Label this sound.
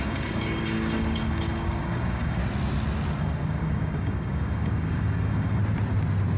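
crossing bell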